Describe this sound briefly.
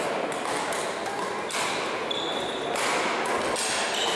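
Badminton doubles play in a large hall: sharp racket strikes on the shuttlecock and footfalls on the court, mixed with several short, high shoe squeaks on the floor.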